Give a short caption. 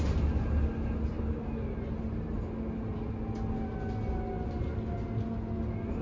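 Scania CN280UB CNG city bus under way, heard inside the passenger cabin: a steady low drone from its Scania OC09 engine and ZF six-speed automatic driveline, with whining tones that rise and fall in pitch. Now and then a sharp rattle.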